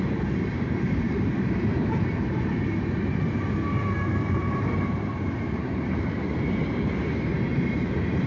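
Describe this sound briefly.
Freight train of covered hopper cars rolling steadily past, its steel wheels rumbling on the rails.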